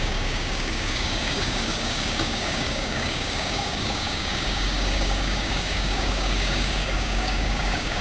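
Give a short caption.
Small three-tier rock waterfall splashing and trickling steadily into a koi pond.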